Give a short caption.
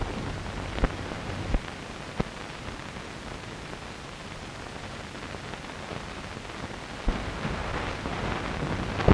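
Steady hiss of an old optical film soundtrack with scattered clicks and knocks. The knocks come a few at a time early on.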